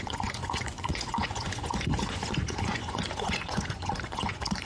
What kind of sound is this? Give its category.
Sound effects > Animals